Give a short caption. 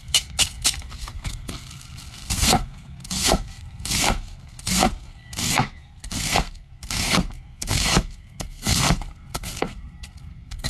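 Large curved-blade knife slicing and chopping an onion on a wooden cutting board: a run of sharp knife strikes on the board.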